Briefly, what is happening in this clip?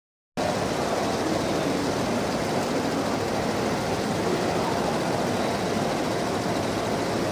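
Happy HCD2-1501-40 single-head, 15-needle embroidery machine stitching on a border frame, running steadily.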